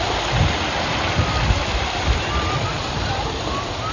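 Fountain water splashing steadily into an outdoor pool, with faint distant voices of bathers.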